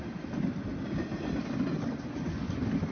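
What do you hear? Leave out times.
Empty double-stack intermodal well cars of a freight train rolling past: a steady rumble of steel wheels on rail with scattered clacks.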